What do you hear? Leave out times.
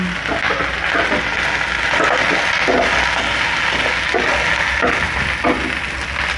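Sliced onions, shallots, chilies, lemongrass, galangal and bay leaves sizzling in oil as they are stir-fried in a nonstick frying pan, with a spatula scraping and tapping the pan at irregular intervals.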